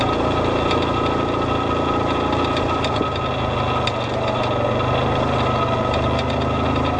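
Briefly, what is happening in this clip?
Off-road vehicle's engine running steadily as it drives slowly along a rough dirt trail, with scattered clicks and rattles.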